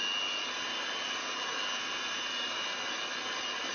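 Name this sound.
hand mixer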